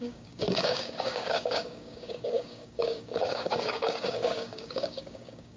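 Paper rustling and crinkling in irregular bursts, with a few sharp clicks, the loudest about half a second in: a folded slip of paper being handled and unfolded.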